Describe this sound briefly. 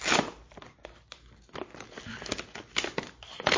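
Plastic snack pouch crinkling and rustling in irregular bursts as it is opened and rummaged through.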